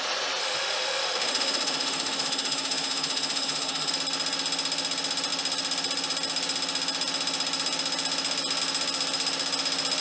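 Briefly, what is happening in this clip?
Metal lathe running a rotary flattening cutter through a heavy pass, 2 mm deep at doubled feed, a loud steady machining noise.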